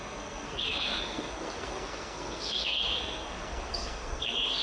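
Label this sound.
birdsong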